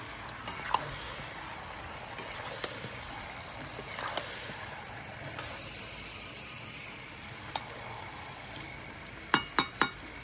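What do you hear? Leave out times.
Chicken pieces with onions and spices sizzling in hot oil in a steel wok.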